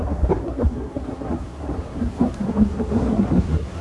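Thunderstorm: thunder rumbling low, coming in suddenly, with rain beneath it.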